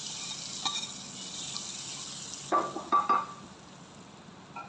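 Hot tarka of oil, browned onions and garlic sizzling as it hits the cooked masoor dal, the hiss fading over a couple of seconds while a steel ladle stirs it in. About three seconds in, three sharp knocks of the ladle against the pot come in quick succession.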